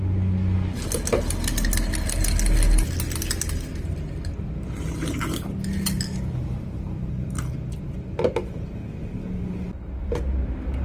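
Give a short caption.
Mealtime clinking: chopsticks and utensils knocking against bowls and dishes, and ice rattling in a glass mug of iced coffee.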